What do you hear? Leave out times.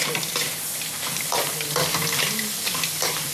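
Small crabs frying in a large pan with a steady sizzle, broken by frequent sharp scrapes and knocks as a metal spatula stirs and turns them against the pan.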